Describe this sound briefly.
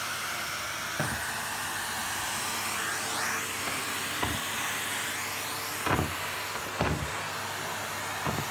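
Numatic Henry cylinder vacuum cleaner running: a steady rush of suction with a faint hum, the pitch of the airflow wavering as the hose nozzle moves over the carpet, with a few short knocks scattered through.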